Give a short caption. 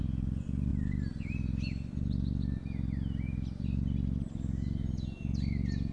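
A cat purring close to the microphone.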